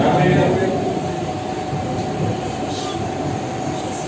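A man's voice briefly at the start, then steady background noise with a faint, steady hum running under it.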